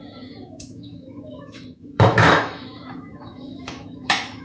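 Kitchen utensils clattering against a cooking pot: one loud knock with a short ring about two seconds in, then a lighter clink near the end.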